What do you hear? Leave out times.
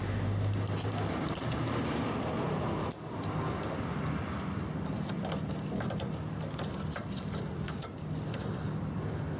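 Small metallic clicks and scrapes of a flathead screwdriver working a carburetor mounting screw into a small engine's intake, over a steady low hum.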